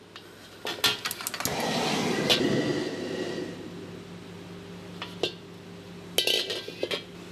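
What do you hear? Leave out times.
Metal clinks and knocks of a ladle and carbon-steel wok on a gas range, over a steady kitchen hum.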